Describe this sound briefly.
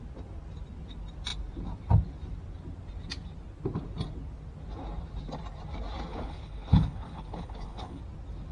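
Irregular clicks, knocks and rubbing from hand tools and parts being handled while a car interior is stripped out.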